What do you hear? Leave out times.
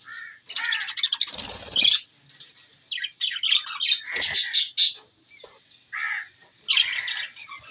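A flock of budgerigars calling.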